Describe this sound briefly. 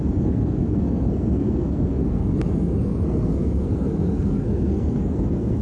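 Steady cabin noise of an Airbus A320 in flight: a constant rumble of airflow and engines.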